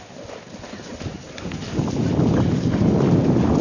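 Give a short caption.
Horse's hooves splashing through a shallow water jump and striking the ground as it canters out.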